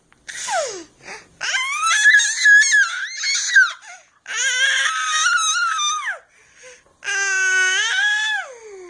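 Baby squealing in loud, high-pitched bursts: a short falling squeal, then three longer wavering ones, the last lower and sliding down in pitch at the end.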